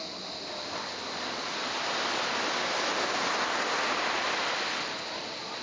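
Small sea waves breaking and washing up onto a sandy beach, a steady rush of surf that swells through the middle and eases near the end.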